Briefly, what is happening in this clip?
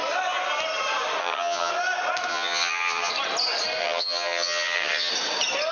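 Basketball game in a large echoing hall: the ball bouncing on the hardwood floor, short high shoe squeaks, and voices of players and spectators throughout.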